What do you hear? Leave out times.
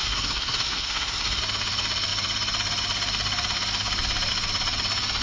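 3Shape TRIOS intraoral scanner starting up and running in the mouth: a steady high hiss that comes on suddenly over a low hum.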